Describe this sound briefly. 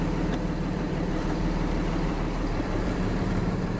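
Truck diesel engine idling.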